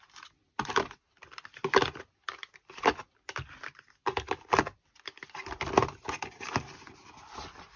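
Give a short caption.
Small cardboard boxes of gel nail polish being handled and packed back into their set box, in irregular taps, clicks and rustles, with the crinkle of a cellophane-wrapped box.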